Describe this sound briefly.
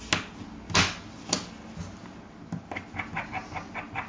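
Sharp plastic clicks and knocks as a smartphone's plastic midframe is pressed and snapped down onto the phone.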